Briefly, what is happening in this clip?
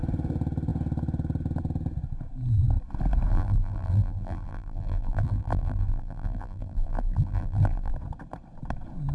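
Dirt bike engine revving up and down as it is ridden.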